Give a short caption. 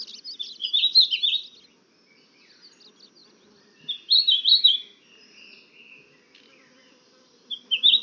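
Songbirds chirping in quick, high-pitched trilled phrases, in about five bursts separated by short pauses.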